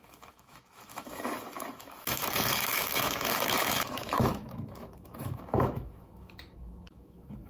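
A Lay's crisp packet crinkling as it is handled and crumpled, loudest for a couple of seconds midway. Two sharp knocks follow, about a second and a half apart.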